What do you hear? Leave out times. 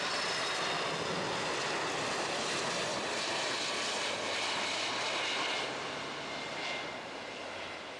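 Steady jet roar heard inside an airliner's cabin on approach with the flaps down.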